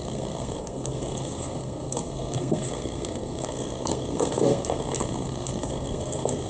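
Folded paper crinkling and crackling as an origami tank turret is pulled open by hand. Scattered soft crackles come throughout, busiest and loudest about four seconds in.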